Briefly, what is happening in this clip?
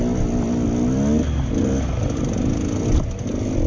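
Dirt bike engine revving up and down over and over under load on a steep, rocky hill climb, with a few sharp knocks.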